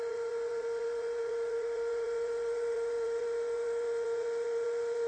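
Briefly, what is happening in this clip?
Bravo BTP12 electric turbo pump running at a steady pitch, a loud even hum, inflating an inflatable kayak's side chamber through its hose.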